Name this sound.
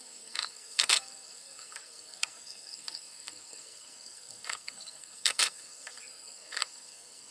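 insects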